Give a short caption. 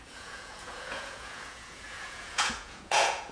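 Metal drywall taping knife working joint compound against a mud pan and the corner bead.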